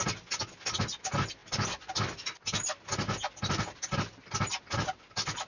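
A 66cc two-stroke motorized bicycle kit engine being turned over by hand without firing, puffing in an even rhythm of about three chuffs a second. The engine does not catch.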